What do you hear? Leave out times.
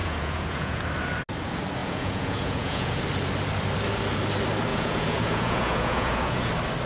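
Heavy diesel trucks passing close by one after another, their engines running steadily over road traffic noise.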